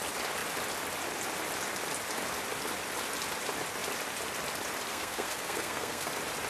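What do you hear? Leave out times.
Heavy rain falling steadily on corrugated metal roofing: a dense, even patter of drops.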